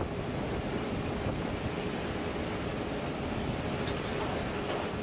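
Singapore Airlines Airbus A380-800's Rolls-Royce Trent 900 engines running at taxi power as the jet rolls along the taxiway: a steady jet roar with a faint steady tone in it.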